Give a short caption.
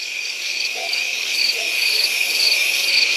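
Crickets chirping, fading in from silence.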